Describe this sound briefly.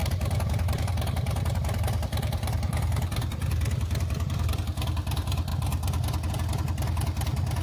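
Harley-Davidson Night Train's Twin Cam 88B V-twin engine idling steadily through its black twin exhaust pipes.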